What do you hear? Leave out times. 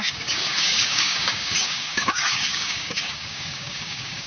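Malabar spinach and potato sizzling in a hot pan with a steady hiss.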